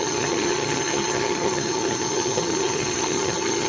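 Red KitchenAid tilt-head stand mixer running steadily at a lowered speed, its beater working flour into a thick chocolate cookie batter.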